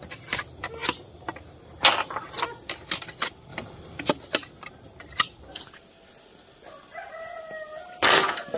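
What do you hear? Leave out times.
Sharp, irregular knocks and chops of bamboo being cut with a machete and handled, some loud, some light.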